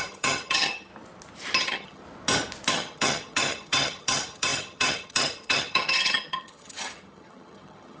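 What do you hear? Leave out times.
Hand hammer striking red-hot steel on an anvil, hot-forging a curve into the bar.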